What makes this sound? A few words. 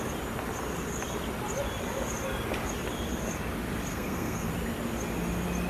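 insect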